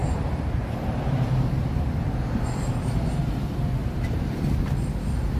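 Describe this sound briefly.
Street traffic: a steady low hum of vehicle engines and road noise from cars on a busy city avenue.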